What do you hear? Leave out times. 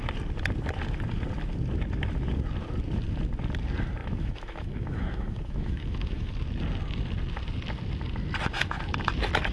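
Wind buffeting a mountain bike rider's action-camera microphone, a steady low rumble, with clicks and rattles from the bike jolting over a rough dirt trail.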